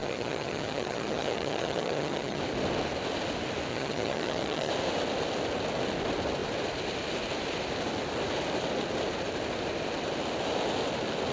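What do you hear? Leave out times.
Steady wind rush over a helmet-mounted camera on a Yamaha FZ6-R motorcycle riding at speed, with the motorcycle's engine and tyre noise blended underneath. The level swells and eases gently but never breaks.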